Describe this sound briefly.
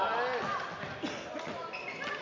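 Floorball game sound in a large sports hall: young players and spectators calling out and shouting over scattered sharp clacks of sticks hitting the plastic ball.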